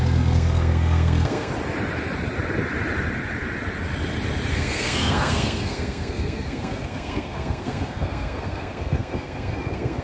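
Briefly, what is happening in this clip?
Tata Hitachi hydraulic excavator's diesel engine working under load, with loose stones crashing into a steel tipper truck bed a few times.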